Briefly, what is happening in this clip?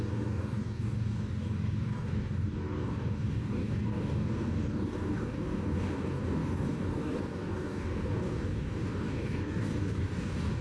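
Freight cars of a passing freight train rolling by: a loud, steady rumble with the clatter of wheels over rail joints.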